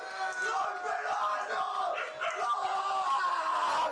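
Men shouting and yelling loudly and continuously, a fan celebration of a goal.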